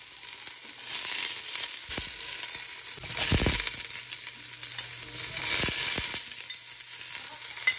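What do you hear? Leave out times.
Garlic and onion sizzling in hot oil in a stainless steel pot, with a steady hiss of frying. Short knocks and scrapes of a spatula stirring against the pot come now and then.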